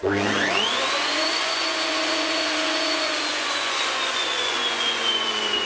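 Table-mounted router with a corner lock cutter switched on: its motor whine climbs to full speed within about a second over a loud rush of air, then slowly sinks in pitch over the last few seconds.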